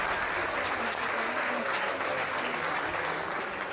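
Audience applauding, a dense crowd of hand claps that starts to die away near the end.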